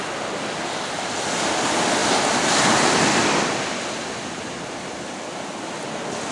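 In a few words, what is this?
ocean surf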